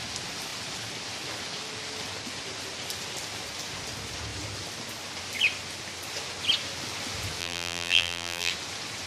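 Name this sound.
budgerigar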